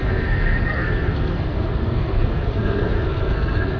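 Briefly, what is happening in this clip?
Strong wind blowing across the microphone and through flapping prayer flags: a steady low rumble, with faint high tones coming and going.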